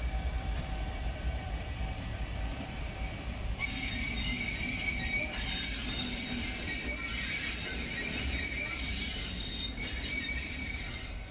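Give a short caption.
EF510 electric locomotive running light on its own, loud as it passes close, with a rumble of wheels on rails and a high, steady whine.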